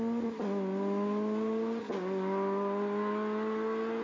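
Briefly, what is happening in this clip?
Race car engines at full throttle, revving up through the gears, the pitch climbing between each shift and falling back at every change, with several cars passing in turn. Tyres squeal at times.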